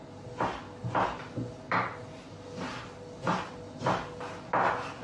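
Kitchen knife dicing cured meat into small cubes on a wooden cutting board: about seven sharp knocks of the blade on the wood at an uneven pace, the loudest nearly four and a half seconds in.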